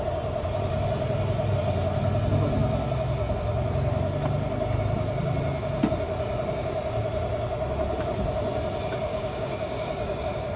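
A steady mechanical drone with a constant mid-pitched hum and low rumble, unchanging throughout, with a single faint click about six seconds in.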